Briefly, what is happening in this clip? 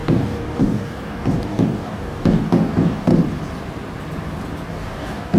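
Pen writing on the screen of an interactive whiteboard: a string of soft, irregular taps and short strokes as letters are formed.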